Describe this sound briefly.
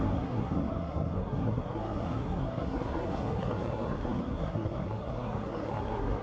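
Yamaha RD135 two-stroke single-cylinder motorcycle engine running at road speed, with heavy wind rush on the microphone.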